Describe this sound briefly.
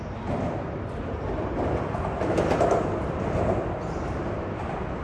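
Steady rumble of traffic on a highway bridge overhead, with a few brief louder swells as vehicles pass.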